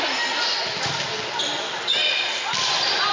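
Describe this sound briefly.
Volleyball game noise: players and spectators calling out and shouting throughout, with sharp slaps of the volleyball being served and hit during the rally.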